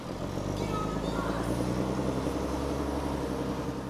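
Motor vehicle engine running, a low hum of stacked tones that grows louder toward the middle and fades near the end.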